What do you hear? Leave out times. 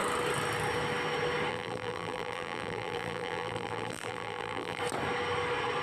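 A handful of sharp metal clinks, irregularly spaced with a quick cluster of them later on, as a wrench works a broken bolt out of a motorcycle cylinder head, over a steady background hum.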